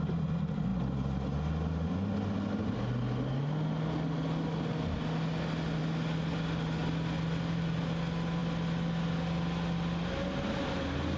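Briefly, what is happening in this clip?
Mercury Pro XS 200 V8 four-stroke outboard on a bass boat, throttled up from about 1,000 to over 3,000 RPM during its break-in hour, kept below the 3,500 RPM limit.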